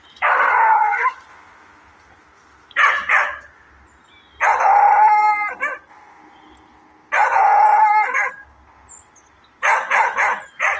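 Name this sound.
dog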